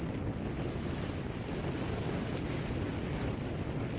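Steady wind buffeting the microphone, over the wash of choppy water and waves.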